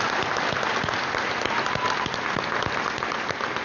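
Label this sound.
applause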